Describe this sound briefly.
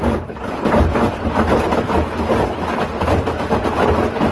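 Bosch Series 6 i-dos front-loading washing machine's drum turning the wet wash load during the wash phase: a churning swish of water and clothes over a low motor hum.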